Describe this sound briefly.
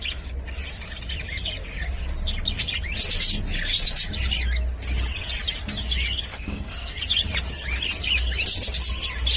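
A flock of budgerigars chattering and chirping, many quick high chirps overlapping without pause.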